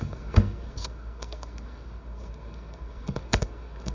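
A few irregular, faint clicks at a computer, like keys or mouse buttons being pressed, about a dozen in four seconds. The loudest comes about three and a half seconds in.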